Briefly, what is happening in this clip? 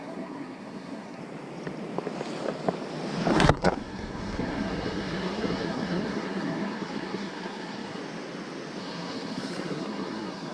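Surf washing onto a sandy beach with wind on the microphone.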